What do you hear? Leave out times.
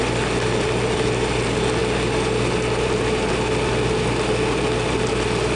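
Steady mechanical hum of a ramen cooking machine heating a pot of ramen, with a couple of light clicks.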